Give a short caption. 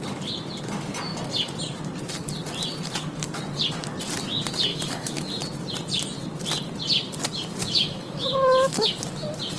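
Backyard hens pecking at spinach leaves on straw bedding: a steady run of sharp beak-peck clicks and rustling, with a few soft, brief clucks.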